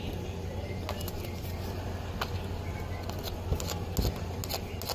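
A few faint clicks and light knocks from handling the plastic additive tube at the scooter's oil filler neck, over a low steady hum; the clearest taps come about four seconds in.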